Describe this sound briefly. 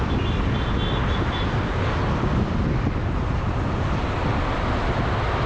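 Steady road noise of a car driving in moderate city traffic: a low, even rumble of engine and tyres with wind noise on the microphone. A few short, thin high tones come and go over it.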